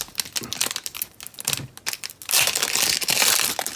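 Foil wrapper of an Optic baseball card hobby pack crinkling and tearing as it is pulled open by hand. Light scattered rustles at first, then louder crinkling from about halfway through.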